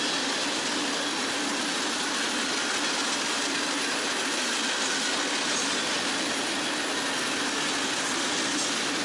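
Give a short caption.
A freight train's cars rolling past close by, giving steady, loud wheel-on-rail noise with a constant low hum.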